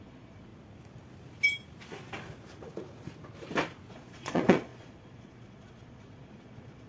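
Small handling sounds of art supplies on a craft desk as a fine paintbrush is set down and a marker picked up: a sharp click nearly one and a half seconds in, some soft rustling, then two louder knocks around three and a half to four and a half seconds in.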